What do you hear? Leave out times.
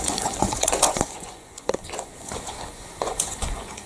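A dog crunching and chewing a biscuit.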